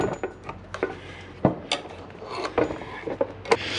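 A handful of sharp metallic clinks and knocks as a motorcycle rear wheel with its drum-brake panel is handled and rolled up onto wooden boards.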